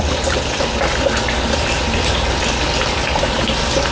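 Thick tomato spaghetti sauce simmering in a steel wok over a gas burner: faint steady bubbling with scattered soft pops.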